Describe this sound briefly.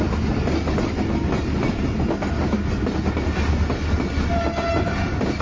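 Passenger train coaches passing close at speed, their wheels clattering steadily over the rail joints in a continuous clickety-clack.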